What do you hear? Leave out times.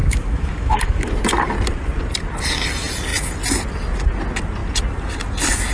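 A person eating lobster meat by hand.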